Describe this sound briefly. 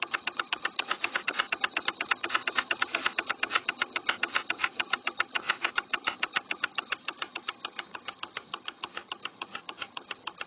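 Homemade candle-heated Stirling engine fan running.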